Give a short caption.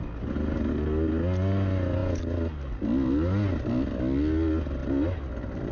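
Two-stroke dirt bike engine revving up and down over and over.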